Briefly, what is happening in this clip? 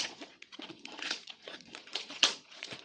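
Plastic wrapping and heavy packing tape on a parcel being cut with scissors and torn open in a series of short rips and snaps.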